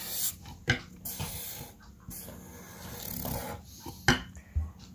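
Sharpie permanent marker drawn across paper in several rasping, squeaky strokes, with a few sharp taps of the marker on the paper.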